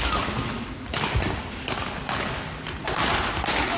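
Badminton rackets striking a shuttlecock during a doubles rally: a run of sharp hits, the loudest at the start and about three seconds in, mixed with thuds of players' shoes on the court floor.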